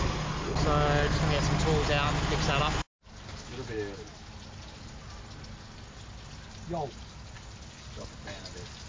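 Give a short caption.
A vehicle engine idling, loud and steady, heard from underneath the vehicle.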